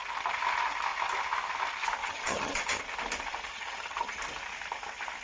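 Chunky chips deep-frying in hot vegetable oil in a wire basket, a steady sizzle as they are put back in to crisp up. A few sharp clicks of metal against the pan come about two and a half seconds in.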